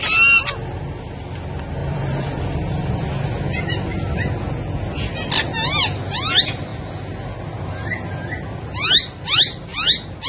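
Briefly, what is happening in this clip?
Indian ringneck parakeets calling: quick runs of short, sharp squawks that sweep up and down in pitch. The calls come in several bursts with pauses between.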